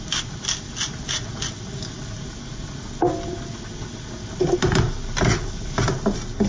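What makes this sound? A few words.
pepper mill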